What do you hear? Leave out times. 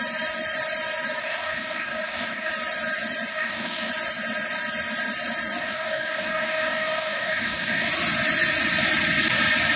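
Cylindrical grinding machine running on a steel spindle shaft.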